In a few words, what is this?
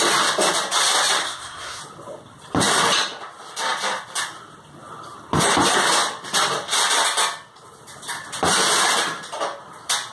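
punching bag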